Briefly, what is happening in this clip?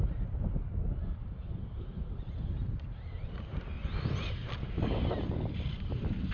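Wind buffeting the microphone, with the faint rising and falling whine of a Traxxas Sledge RC monster truck's brushless motor as it is driven over gravel.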